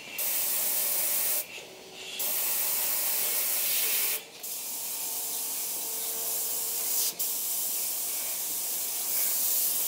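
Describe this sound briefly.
GSI Creos PS.770 dual-action airbrush hissing as compressed air sprays paint in fine detail passes. The steady hiss breaks off briefly several times.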